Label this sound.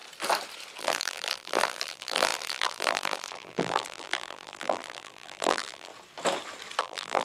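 crunching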